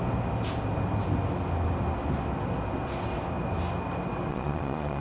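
MTR M-Train electric multiple unit heard from inside the passenger car, a steady rumble of the train running with a thin, steady high whine. A few brief hisses come through.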